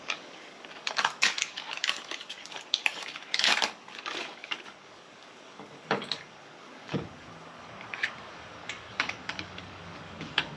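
Hands working with assembly hardware: a plastic hardware pack crinkling and a run of sharp clicks and knocks as a pin and the cart's plastic pull handle are picked up and fitted onto the steel tongue. A few more scattered clicks follow, and a low steady hum comes in about six and a half seconds in.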